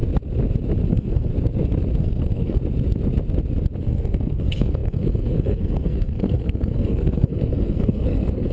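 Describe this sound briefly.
Steady low wind rush and road rumble on the camera of a Honda Gold Wing motorcycle cruising at speed.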